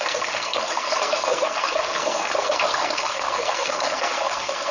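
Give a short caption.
Thin stream of water trickling off a rock ledge and splashing onto the stones below: a steady, irregular trickle of many small splashes.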